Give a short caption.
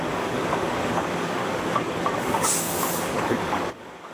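Willemin-Macodel 408MT CNC mill-turn machine running behind its enclosure: a steady mechanical hum and wash of noise with many small scattered clicks.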